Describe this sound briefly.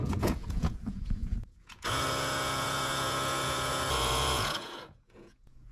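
A few knocks and rattles of handling.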